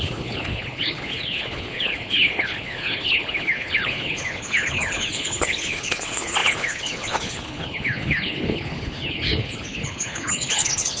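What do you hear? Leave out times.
Many birds chirping and calling together, a dense run of short, quick calls throughout.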